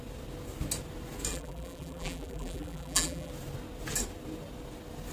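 Fingers rubbing oil into flour in a steel bowl: faint, irregular soft scrapes and ticks about a second apart, over a low steady hum.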